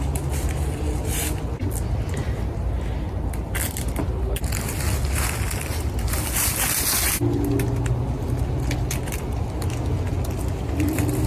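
Blue tape being pulled off the roll in one brief rasping tear about seven seconds in, as the beehive's entrance is taped shut for moving. A low steady hum runs underneath.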